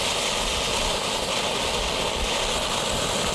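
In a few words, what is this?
firework fountain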